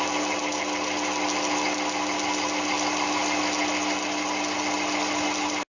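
Metal lathe running at a steady speed, its motor and drive giving an even hum with a steady whine, while a 2BA tap in a slip-clutch tapping fixture in the tailstock threads a hole in the spinning workpiece. The sound cuts off abruptly near the end.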